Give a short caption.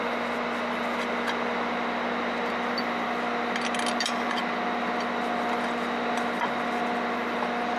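Metal parts clinking and knocking now and then as a steel bracket is fitted by hand under an engine.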